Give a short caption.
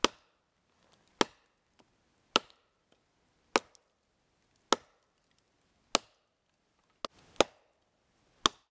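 Wetterlings large hunting axe chopping into a dead, rotten log, hewing a flat spot, in sharp single strikes.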